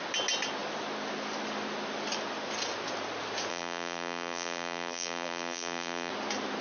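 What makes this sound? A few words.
camp stove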